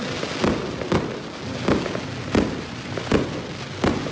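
Aerial fireworks bursting: six sharp bangs, about one every two-thirds of a second, over a steady crackling hiss.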